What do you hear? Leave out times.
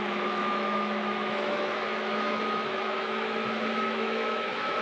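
Running noise of a JR 205-series electric train: a steady hum from the traction motors, with a tone creeping slightly up in pitch as it gathers speed, over the rumble of wheels on the rails.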